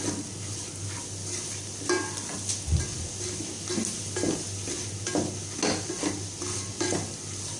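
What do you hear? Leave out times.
Wooden spatula stirring and scraping onion-and-spice masala in a pressure cooker, with irregular knocks against the pot over a faint steady sizzle.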